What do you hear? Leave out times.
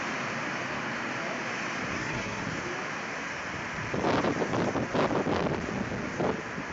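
Weed-removal train hauled by DR class 203 diesel locomotives passing: a steady rumble of wheels on rail with the diesels running, broken several times by clusters of clattering.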